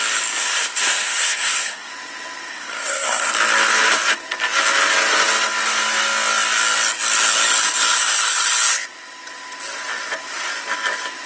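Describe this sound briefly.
Wood lathe running while a tool works a spinning live edge maple bowl.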